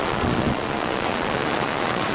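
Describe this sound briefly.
Ocean surf washing up the shore in a steady hiss.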